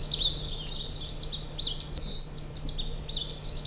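Birds chirping: a rapid, overlapping run of short, high-pitched chirps, many of them sliding downward in pitch.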